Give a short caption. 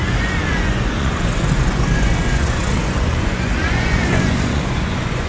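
Steady road traffic from cars and a motorbike passing on a busy city street, under a low rumble.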